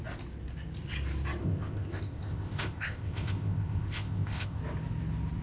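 Dog panting, with irregular short sharp clicks and a low steady rumble underneath.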